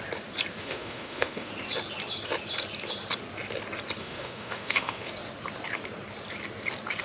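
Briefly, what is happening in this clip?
A steady, high-pitched drone of insects shrilling, with scattered faint clicks and taps over it.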